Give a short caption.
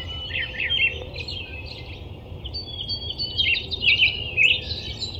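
Early-morning dawn chorus: many songbirds singing at once, a dense, continuous mix of overlapping chirps and trills, over a steady low background rumble.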